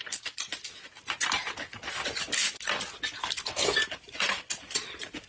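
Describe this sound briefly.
Two people eating noisily, with chewing and mouth sounds, chopsticks and a spoon clicking against dishes and bowls in a run of short sharp clicks.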